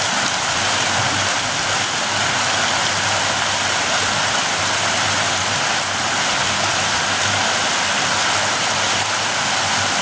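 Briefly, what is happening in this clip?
Shallow river water rushing over rocks in a steady noise.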